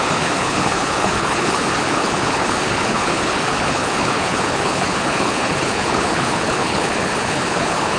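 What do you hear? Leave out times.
Upper Multnomah Falls: Multnomah Creek pouring over a rock ledge as a steady, unbroken rush of falling water.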